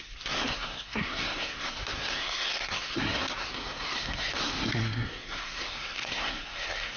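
Mustard green leaves rustling and crisp stems snapping as the greens are picked by hand, with a few sharp clicks.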